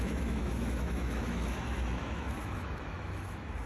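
Steady low rumble under an even hiss, easing off slightly toward the end.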